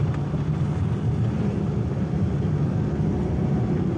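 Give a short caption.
Daihatsu Charade Classy driving, heard from inside the cabin: a steady engine hum under road and tyre noise. There are no knocks or clunks from the suspension over the road, which sounds sound and solid.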